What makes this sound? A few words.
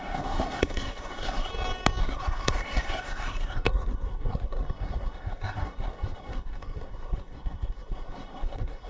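train horn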